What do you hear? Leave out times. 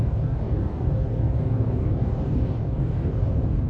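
Steady road noise of a car cruising at motorway speed, heard from inside: a continuous low rumble of tyres and engine with a faint steady hum.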